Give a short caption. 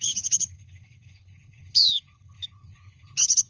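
Caged white-eye calling.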